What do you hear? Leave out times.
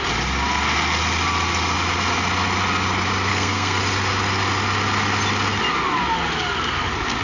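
Heavy diesel earthmoving machinery at work: a deep engine note that shifts up and down in pitch several times as the load changes, under a constant rough noise.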